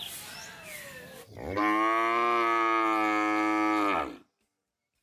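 Cow mooing: one long, steady moo lasting about two and a half seconds, starting about one and a half seconds in and cutting off sharply.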